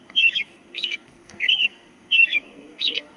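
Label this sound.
bird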